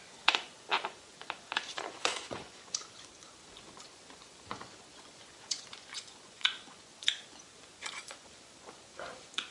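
A person chewing food close to the microphone: short, irregular mouth clicks and smacks, several a second at first and sparser later.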